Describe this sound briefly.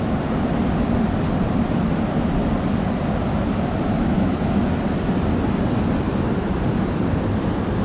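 River rapids rushing steadily, a constant white-water noise.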